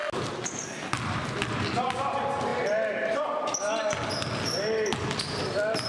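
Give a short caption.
Live indoor basketball play on a gym floor: the ball bouncing, sneakers giving many short squeaks, and players' voices calling out. The hall's echo carries it all.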